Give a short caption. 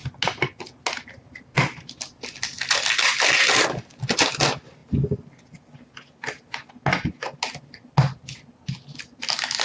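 Hockey trading card packs being torn open and the cards handled.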